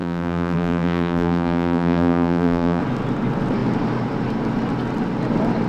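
Tour bus engine and road noise heard from inside the moving bus: a steady low drone.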